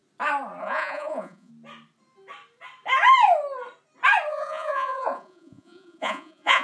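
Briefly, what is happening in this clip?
Shiba Inu singing.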